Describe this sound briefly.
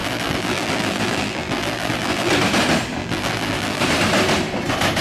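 Loaded freight-train covered hopper cars passing close by, their steel wheels clattering rapidly over the rails in a fast rattle with brief lulls between cars.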